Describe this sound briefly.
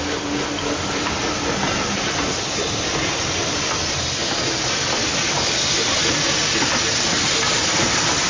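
Steam locomotive passing close by with a train of coaches.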